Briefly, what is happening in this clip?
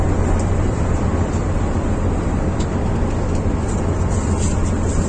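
Intercity coach running at road speed, heard from inside the cab: a steady low engine drone with tyre and road noise.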